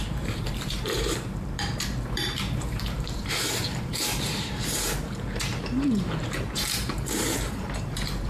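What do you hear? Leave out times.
Two people eating noodle soup: chopsticks and spoons clinking and scraping against ceramic bowls, rice noodles slurped, and chewing, in scattered short clicks and smacks.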